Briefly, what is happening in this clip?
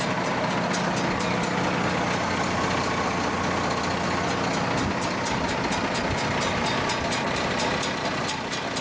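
Diesel engine of a Case IH 7140 Axial-Flow combine running steadily at idle with a fast even clatter.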